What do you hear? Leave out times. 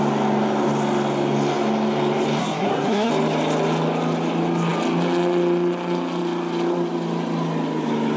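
A dually Ram pickup's engine held at high, steady revs under full load while it drags a weight sled down the pull track.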